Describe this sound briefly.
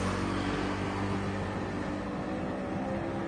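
KAI KT-1 Woongbi's PT6A turboprop engine and propeller running as the trainer taxis, a steady drone of several tones with a hiss above.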